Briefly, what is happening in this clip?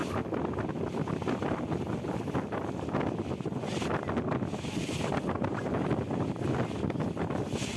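Wind buffeting the microphone over the wash of sea water around a moving boat, a steady rough rushing noise.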